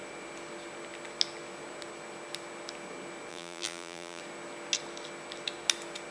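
Small sharp plastic clicks and taps as an Alcatel OT-355 phone is handled with its back cover off and a SIM card is fitted into its slot. The clicks come at uneven intervals and crowd together near the end.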